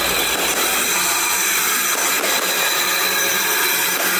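Fireworks display: a steady, dense hiss and crackle, with a few faint pops scattered through it.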